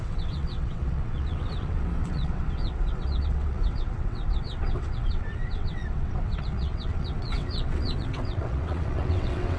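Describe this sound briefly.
Chicks peeping continuously in short, high, falling cheeps, with hens clucking now and then, over a steady low rumble.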